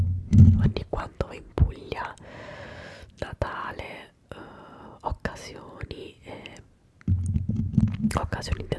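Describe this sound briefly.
ASMR mic-scratching and handling on a condenser microphone's metal mesh grille.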